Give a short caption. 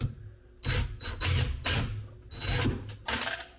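Irregular scraping, rubbing and knocking of a built-in dishwasher being worked loose and slid out of its cabinet opening under the countertop.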